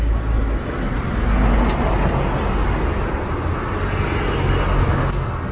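Road traffic going past: a steady rumble of engines and tyres that swells about a second in and stays up.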